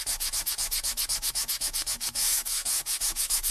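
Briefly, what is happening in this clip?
Lump of potato charcoal rubbed rapidly back and forth across smooth 220 g/m² paper.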